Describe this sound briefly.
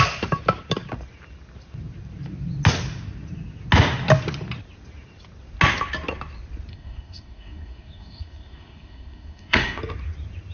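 Axe strikes splitting firewood rounds on a wooden chopping block.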